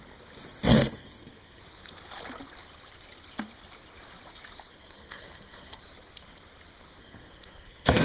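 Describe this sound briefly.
Water sloshing as a man wades in a shallow creek, loading steel traps into a floating plastic tub.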